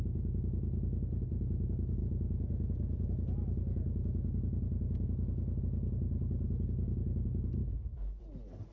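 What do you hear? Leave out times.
Polaris RZR side-by-side's engine idling steadily.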